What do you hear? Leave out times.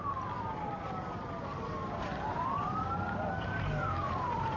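Several vehicle sirens wailing at once, their pitches rising and falling out of step with one another, slowly growing louder.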